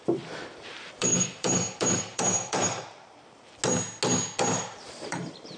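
Hammer blows on the head of a steel carriage bolt, knocking its square shoulder down into a wooden table-leg joint so it will hold tight. One blow comes first, then two runs of about five strikes with a short pause between them. Each strike carries a brief metallic ring.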